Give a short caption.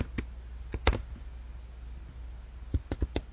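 Computer keyboard keys clicking as someone types, in irregular clusters of keystrokes with short pauses, over a faint steady low hum.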